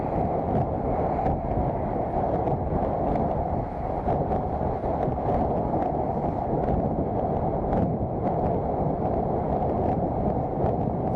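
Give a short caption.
Steady rush of wind buffeting the microphone of a camera on a moving motorcycle, with road and engine noise underneath.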